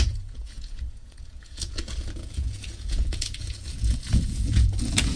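Plastic shrink-wrap being peeled and torn off a laptop box, with a few sharp crackles and dull handling bumps.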